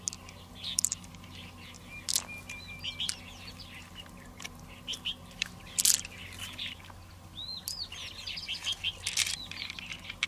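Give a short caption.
Close-up hand handling of a giant freshwater mussel as pearls are picked out of its flesh: scattered sharp clicks and ticks.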